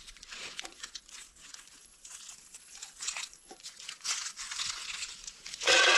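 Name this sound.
metal pot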